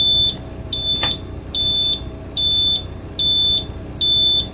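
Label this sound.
warning buzzer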